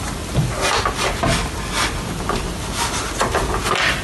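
A few faint clicks and rubs of dry-erase marker pens being handled and set into the plastic pen cup of a children's whiteboard easel.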